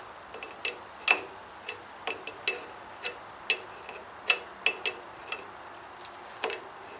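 Wrench clicking against a hydraulic hose fitting as it is tightened on a backhoe's bucket curl cylinder: a string of sharp, irregular metal clicks that stop about seven seconds in.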